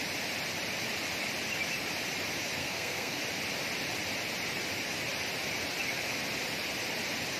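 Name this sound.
river water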